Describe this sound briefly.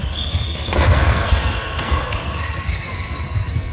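Badminton doubles rally: rackets striking the shuttlecock, shoes squeaking on the court mat and feet thudding, in a large echoing hall. There are several short high squeaks and a few louder, harder hits.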